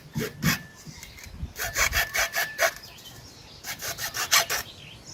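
Hacksaw sawing through HDPE plastic pipe: quick strokes in three or four short runs with brief pauses between.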